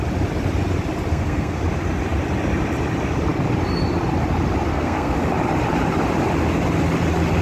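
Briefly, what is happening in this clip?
Steady street traffic noise from passing cars, a continuous rumble without breaks.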